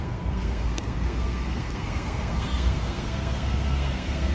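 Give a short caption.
Steady low rumble of nearby road traffic.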